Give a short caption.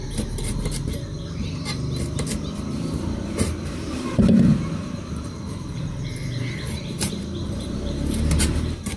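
Ambarella fruits being peeled against a curved iron blade fixed over a wooden board: faint scraping and clicking, with a few sharp knocks spread through. Crows caw in the background.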